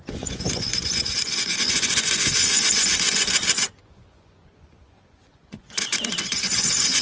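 Ryobi cordless drill boring into a stainless steel plate, running twice: a run of about three and a half seconds starting just under half a second in, a pause, then a second run from about five and a half seconds in, the bit cutting the metal with a steady high whine.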